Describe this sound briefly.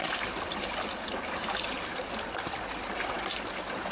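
Shallow stream trickling steadily over rocks, with scattered sharp clicks and knocks as freshwater pearl mussel shells and pearls are handled.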